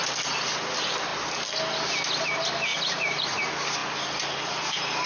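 A bird chirping five short, falling chirps in quick succession a couple of seconds in, over a steady low hum. Scattered light clicks run through it, the loudest about half a second in and near the end.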